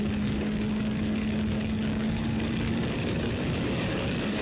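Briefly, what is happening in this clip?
Formula Renault 2.0 race car's four-cylinder engine heard onboard, running steadily under heavy wind and road noise.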